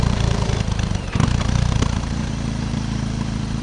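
BMW motorcycle engine running steadily at low road speed, heard from the rider's seat, its note easing off slightly about halfway through; a single sharp click about one and a half seconds in.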